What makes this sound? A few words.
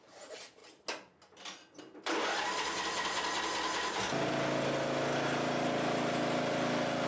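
lawn mower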